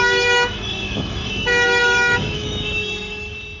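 Tractor horns honking in protest over the low engine rumble of a tractor convoy: two loud blasts, each under a second long, the second starting about a second and a half after the first, with a quieter horn held in between and after.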